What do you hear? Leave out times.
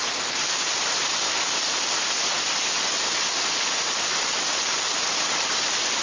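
Heavy rain pouring steadily, a loud, even hiss of downpour on roofs and paving.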